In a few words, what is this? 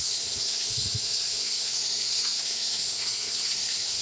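water spray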